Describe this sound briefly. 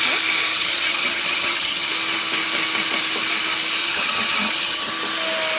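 Electric angle grinder with a sanding disc running steadily while wood is sanded against it.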